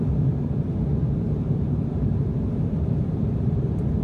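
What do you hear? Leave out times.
Steady low rumble of an Embraer 175 jet heard inside its cabin from a seat over the wing, as the airliner rolls along the ground toward takeoff: its two CF34 turbofan engines and the wheels on the pavement.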